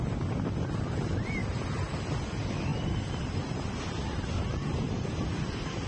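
Rough sea surf breaking and washing in shallow water, with strong wind buffeting the microphone.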